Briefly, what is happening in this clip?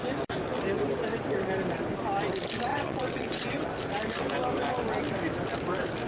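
Foil wrapper of a trading-card pack crinkling and tearing as it is opened.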